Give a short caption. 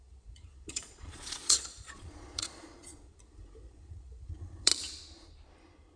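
Locking-wire pliers and steel lock wire clicking and ticking as the wire is threaded and twisted through bolt heads on an engine block.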